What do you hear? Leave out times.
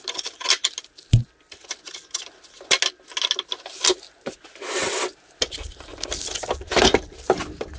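Handling noises of a restored steel Tonka toy bulldozer: irregular clicks, taps and knocks of the metal body and rubber tracks under gloved hands.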